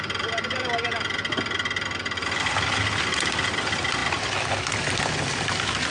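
Twin-shaft tire cord fabric shredder running with a steady machine whine. About two and a half seconds in, a louder crunching, crackling noise with sharp clicks joins in as rubberised tire cord fabric is torn between the cutters.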